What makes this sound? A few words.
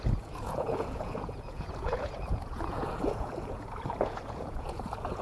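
kayak paddle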